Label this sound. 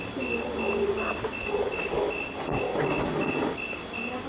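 insect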